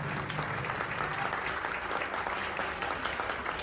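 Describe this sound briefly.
Audience applauding, a dense patter of many hands clapping that slowly fades away.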